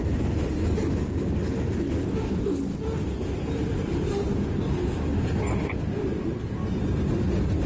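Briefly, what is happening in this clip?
Freight train cars rolling past close by: a steady heavy rumble and rattle of steel wheels on the rails, with a few faint brief high squeaks and clicks. The cars passing are tank cars and centerbeam flatcars loaded with lumber.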